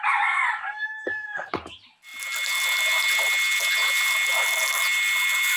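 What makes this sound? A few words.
power tool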